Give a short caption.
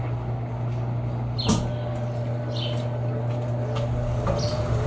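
Electrolux Essential Care 11 kg top-load washing machine spinning its basket.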